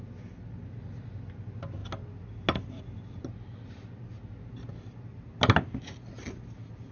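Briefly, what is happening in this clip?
Hand-sanding a steel knife blade.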